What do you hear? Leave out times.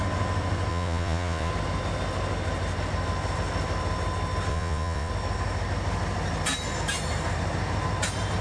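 Norfolk Southern freight train rolling past.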